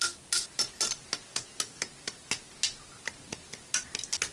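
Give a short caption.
Plastic model-kit parts and packaging handled.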